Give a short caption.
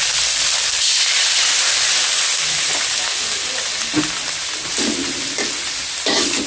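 Shredded fish, chilli and garlic sizzling in an aluminium wok while a metal slotted spatula stirs and scrapes the pan.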